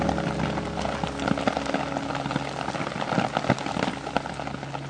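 Rain pattering on grass and leaves, a dense spray of small drop ticks, with a few low held piano notes underneath; the whole sound fades down over the last couple of seconds.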